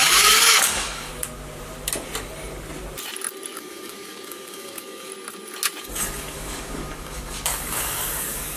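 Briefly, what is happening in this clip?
Cordless driver spinning screws into the cover plate on the back of a Subaru EJ22 boxer engine block. It runs in several short bursts, about four main ones, each building up and stopping as the screw seats.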